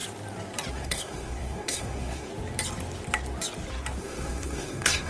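Chicken skin deep-frying in hot oil with a steady sizzle, while a metal spatula stirs it in the pan and knocks and scrapes against the pan about seven times. The skins are at the light-golden stage and are being stirred constantly so they cook and crisp evenly.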